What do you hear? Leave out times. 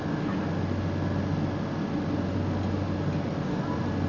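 Steady drone of a commercial kitchen's extractor hood fan, with a constant low hum underneath.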